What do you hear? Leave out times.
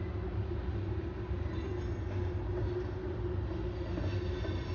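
Norfolk Southern freight train rolling past with a steady low rumble from the cars.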